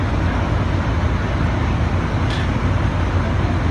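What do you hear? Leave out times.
Steady low rumble of idling bus engines.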